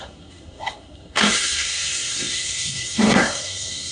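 A thin milk crepe flipped in a hot frying pan: about one and a half seconds in, a sudden sizzle starts as the raw side meets the hot pan and carries on steadily, fading slowly. A soft knock comes about three seconds in.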